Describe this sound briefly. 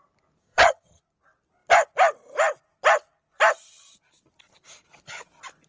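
A small wire-haired terrier-type dog barking, about a dozen short, sharp barks in quick volleys of two to four, with pauses between. It is playful barking at the person filming: the dog drops into a play bow.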